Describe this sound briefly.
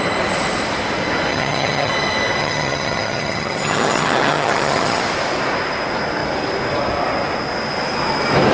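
Stockholm metro train at the platform: a steady electric whine and rumble.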